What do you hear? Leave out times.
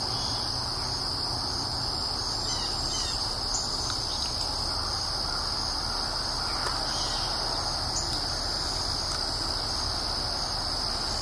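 A steady high-pitched insect drone over a continuous low rumble.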